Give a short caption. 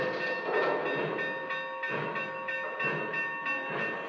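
Lionel O-scale model steam train running on three-rail track.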